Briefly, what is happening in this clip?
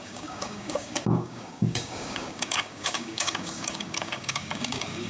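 Small plastic clicks and taps from handling the parts of an LGB model locomotive by hand.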